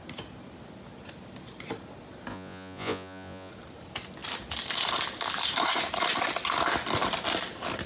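Foil wrapper of a 2021 Bowman baseball card pack crinkling and tearing as it is opened, a dense crackle that starts about halfway through and lasts about four seconds. Before it, a few faint clicks from the cards being handled.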